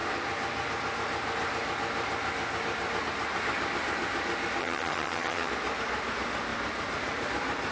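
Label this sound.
motorcycle engine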